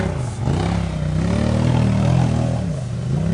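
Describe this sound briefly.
Sport side-by-side UTV engine revving up and down over and over as it churns through a muddy water hole.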